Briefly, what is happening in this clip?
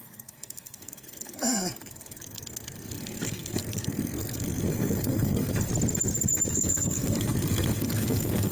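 Mountain bike rolling fast down a dirt and grass trail.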